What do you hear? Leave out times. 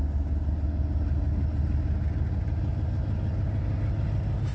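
Diesel freight locomotives passing close by: an EMD SD75I.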